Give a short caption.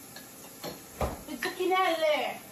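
Light kitchen clatter of dishes and utensils, a few scattered clicks.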